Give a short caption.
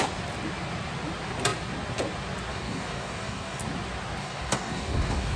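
Mechanic's tools working on bolts under a lifted car, against a steady low rumble.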